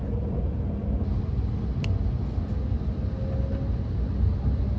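Steady low rumble of an E261-series electric express train running, heard inside the passenger car, with one sharp click about two seconds in.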